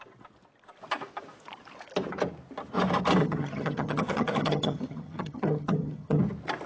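Wooden oar knocking and clattering against a small rowboat's hull and its metal oarlock as it is handled and seated in the oarlock: a run of irregular sharp knocks, some with a hollow thud.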